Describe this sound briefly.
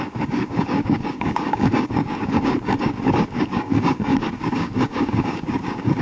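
Wind buffeting and handling noise on a hand-held action camera's microphone as its holder runs: a steady, rough rumble full of rapid small thumps.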